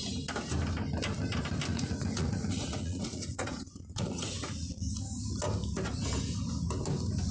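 Hands handling cables and parts inside a desktop computer case: rustling and scraping with scattered sharp clicks and knocks of plastic and metal.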